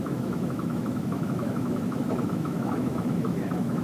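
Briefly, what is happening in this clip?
Steady low rumble of a large indoor arena hall, like running ventilation or heating fans, with a quick, even faint ticking throughout.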